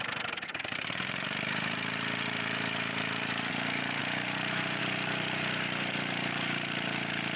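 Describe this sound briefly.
Ford Taurus engine running with no oil in the pan, knocking from a failing connecting-rod bearing (rod knock).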